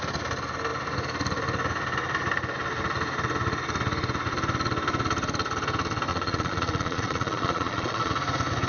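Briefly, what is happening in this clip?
Quick Kronos walk-behind hand tractor's single-cylinder diesel engine running steadily under load while its rotary tiller chops through dry soil, with a fast, even beat and a steady whine.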